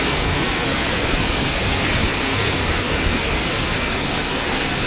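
Heavy rain pouring down as a steady, dense hiss with no breaks.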